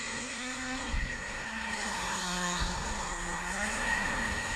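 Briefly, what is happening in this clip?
HPI G3.0 HO nitro engine of an HPI WR8 radio-controlled rally car running during break-in. Its pitch repeatedly rises and falls back as the throttle is eased on and off in part-throttle runs.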